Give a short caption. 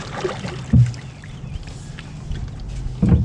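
Knocks and clatter against a canoe hull.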